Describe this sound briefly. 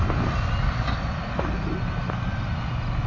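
John Deere 8310R tractor's six-cylinder diesel engine running steadily as it pulls a red litter spreader past, with a few brief knocks.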